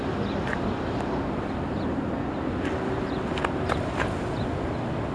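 Steady outdoor noise of wind and distant road traffic, with a few short clicks scattered through, loudest around three and a half seconds in.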